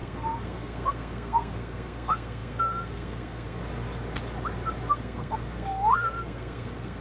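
A man whistling idly to himself in scattered short notes and little slides, with one long rising slide near the end. A single sharp click about halfway through.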